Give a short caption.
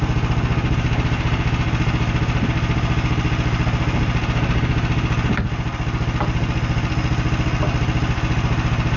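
An engine running steadily at a low, even hum, with the sharp knocks of sawn boards and sticks being laid on a lumber stack a few times.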